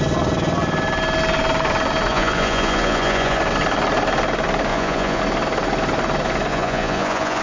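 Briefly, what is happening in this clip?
Helicopter in flight heard from inside the cabin.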